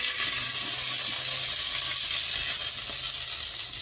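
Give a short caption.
Chicken thighs sizzling in hot oil in a non-stick frying pan.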